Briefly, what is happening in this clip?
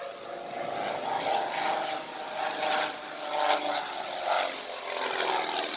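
Propeller-driven aircraft engine running in a steady drone, its pitch wavering slightly.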